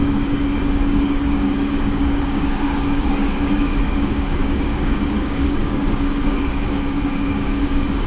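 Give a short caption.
Running sound heard inside the motor car MoHa E217-1 of a JR East E217 series train, which has MT68 traction motors and a Mitsubishi IGBT inverter. There is a steady low motor hum over the constant rumble of wheels on rail.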